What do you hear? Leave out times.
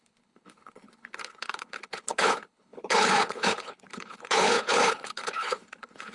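Baby Lock Sofia 2 sewing machine zigzag-stitching in short starts and stops, about a dozen bursts with brief pauses between them as the fabric is repositioned.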